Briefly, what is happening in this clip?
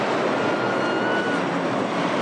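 Monster truck engine running loud and steady, a dense, unbroken engine noise.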